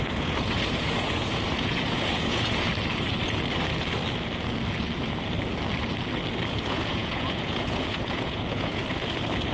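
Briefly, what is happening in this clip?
Steady crackling hiss of riding a bicycle, with scattered light clicks.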